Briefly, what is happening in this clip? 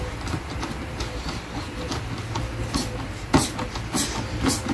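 Hand screwdriver clicking as a screw is driven into a door top frame.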